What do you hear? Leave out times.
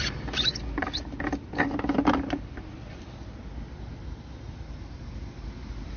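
Plastic filler cap on a Scania R truck's coolant expansion tank being twisted off by hand.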